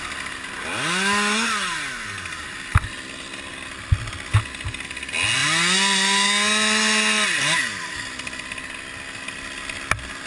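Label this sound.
chainsaw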